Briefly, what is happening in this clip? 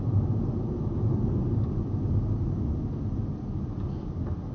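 Car driving.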